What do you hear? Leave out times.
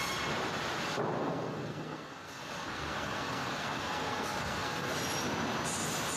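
Cursal TROA Ø550 optimizing crosscut saw running with its powered roller feed, boards moving on the rollers through the saw: a loud, continuous clattering machine noise with faint steady high tones.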